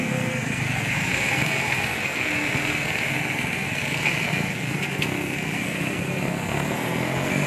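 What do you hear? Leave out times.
Motorcycle engines idling in a queue at a railway level crossing, under a steady high-pitched ringing from the crossing's warning bell.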